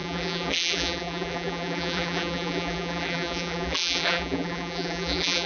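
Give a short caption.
Small metal pliers being handled.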